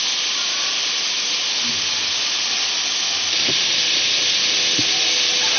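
A steady high-pitched hiss of a summer cicada chorus droning, easing slightly about halfway through.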